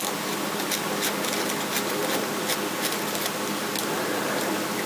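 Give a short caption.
Soft, irregular clicks and taps of small metal parts as a screwdriver and fingers work a nut and bolt loose on a metal construction toy.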